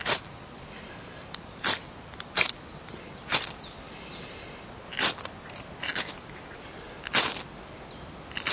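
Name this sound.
ferro rod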